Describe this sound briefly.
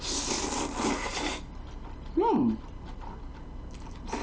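A person slurping jjolmyeon noodles.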